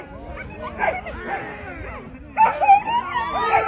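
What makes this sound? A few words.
dog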